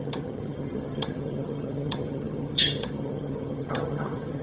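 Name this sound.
clock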